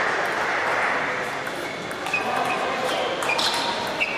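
Table tennis ball clicking sharply off paddles and the table three or four times in the second half, over the steady murmur of a busy playing hall with other tables in play.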